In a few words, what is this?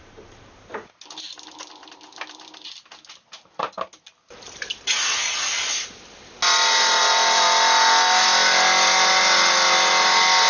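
saw, milling machine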